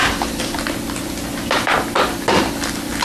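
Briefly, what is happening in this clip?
Foil trading-card packs crinkling and rustling as they are handled and opened, with scattered clicks and taps, over a steady low hum.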